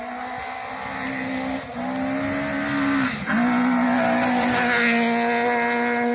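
Rally car engine held at high revs on a gravel stage, getting louder as the car approaches and passes, with tyre and gravel noise underneath. There is a short dip in revs about three and a half seconds in, then it holds high again and is loudest in the second half.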